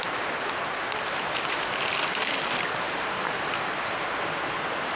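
Light, scattered crackles of dry leaf litter over a steady outdoor hiss, with the crackles bunched together around the middle.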